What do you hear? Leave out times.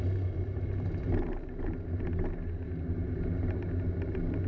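Scooter engine running steadily at an even cruising speed, heard from on board the moving scooter, with a low, constant hum.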